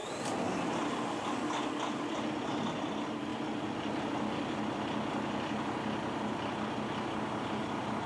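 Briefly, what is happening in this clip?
Kenworth T680 semi-truck's diesel engine being started.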